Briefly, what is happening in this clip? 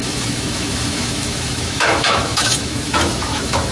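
Metal spatulas scraping and clacking irregularly on the steel top of a Blackstone griddle as food is tossed and mixed, over steady sizzling of the food frying in oil and sauce.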